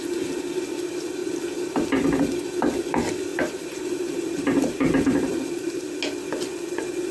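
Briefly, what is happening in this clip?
A spoon stirring and scraping in a clay tagine, with irregular clusters of knocks and clicks against the pot, over a steady gentle sizzle of onion, tomato and spices frying on low heat.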